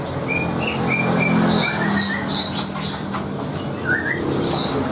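Caged songbirds chirping: short high chirps in quick runs of two or three, mixed with lower piping notes and one rising note, over a steady low hum.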